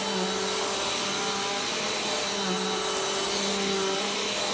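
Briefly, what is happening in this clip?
Upright vacuum cleaner running steadily as it is pushed over carpet, its motor hum wavering slightly in pitch as the head moves. One short click late on.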